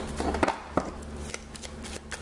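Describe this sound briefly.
Tarot cards being shuffled by hand: irregular quick clicks and flicks of card on card, over a steady low hum.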